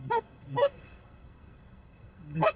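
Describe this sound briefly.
Canada goose honks.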